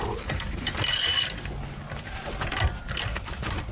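Socket ratchet wrench clicking on a car's wheel lug nut as it is worked loose: a quick rapid run of ratchet clicks about a second in, then a few single clicks.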